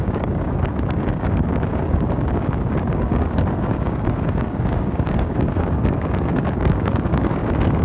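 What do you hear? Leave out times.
Wind rushing over a phone microphone while travelling along a road, with a steady low rumble of vehicle and road noise.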